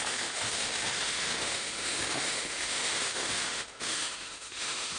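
Plastic packaging crinkling and rustling as it is handled and unwrapped, uneven and crackly.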